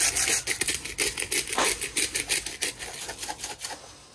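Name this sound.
kitchen utensils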